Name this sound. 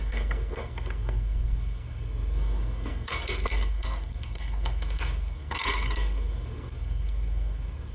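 magnets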